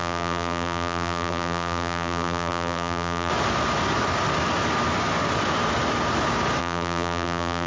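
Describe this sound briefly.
Textile dyeing machinery and its motors running with a loud, steady drone and a few constant humming tones.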